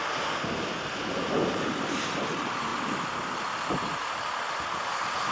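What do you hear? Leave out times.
Foden tanker lorry's diesel engine running as the truck manoeuvres at low speed, with wind buffeting the microphone.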